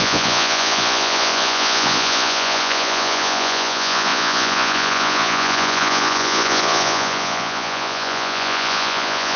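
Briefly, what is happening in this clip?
Sea waves washing against a rocky shore.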